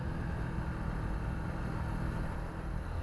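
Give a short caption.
Splendor motorcycle running steadily on the road, with heavy wind noise on the microphone.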